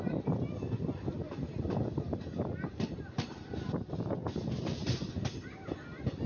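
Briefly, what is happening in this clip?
Passenger train running through junction points, heard at an open coach doorway: a continuous wheel rumble with rapid clickety-clack over rail joints and crossings, and some wheel squeal.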